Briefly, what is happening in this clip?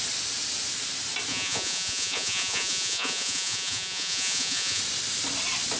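Steak pieces sizzling on a hot flat-top griddle, with a steady hiss. A metal spatula strikes and scrapes the griddle surface as the meat is cut and turned, giving several sharp clacks.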